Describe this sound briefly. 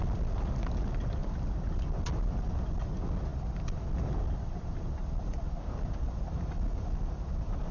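Tornado winds blasting the microphone, a loud rushing wind with debris clattering and striking.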